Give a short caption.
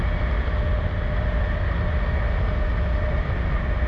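Steady road and engine noise of a vehicle travelling at a constant speed: a continuous low rumble with a faint steady hum over it.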